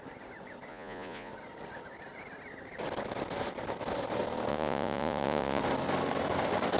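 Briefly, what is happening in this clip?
Kawasaki KLV1000 V-twin motorcycle riding along, its engine running under a steady rush of wind noise.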